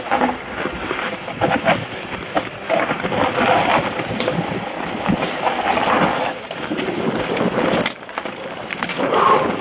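Mountain bike descending a dirt forest singletrack: tyres rolling over dirt and dry leaves, with frequent short knocks and rattles from the bike over rough ground, and wind rushing on the microphone.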